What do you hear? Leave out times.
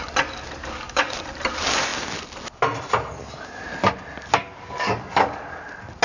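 Irregular clunks, knocks and scraping as a 4L60E automatic transmission is shifted on a floor jack with a wooden block under its pan and worked up against the truck's frame and crossmember, with a few short squeaks.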